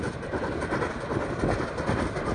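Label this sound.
steam train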